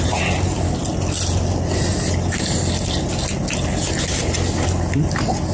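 Biting and chewing crispy fried chicken: a run of small, sharp crunches and crackles as the fried coating breaks while it is chewed.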